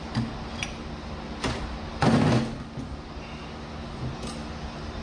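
Metal parts of a TH350 automatic transmission's clutch drum being handled and pulled apart: a few light clicks, then a louder scraping clatter of metal lasting under half a second about two seconds in, over a low steady hum.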